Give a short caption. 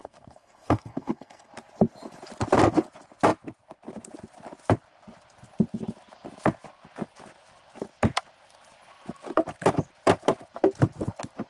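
Split firewood logs knocking against each other and the plastic sled as they are stacked in by hand: irregular wooden clunks, some coming in quick clusters.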